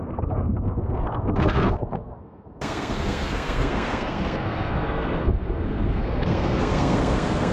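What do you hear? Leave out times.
Rushing whitewater with wind buffeting the microphone.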